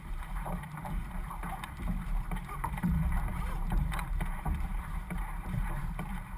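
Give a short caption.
Outrigger canoe under way with the crew paddling: repeated splashes of paddle blades catching the water and water rushing along the hull, over a steady low rumble of wind on the microphone.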